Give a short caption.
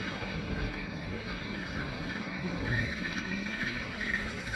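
Steady wind on the microphone and water lapping and slapping against a kayak on choppy open water.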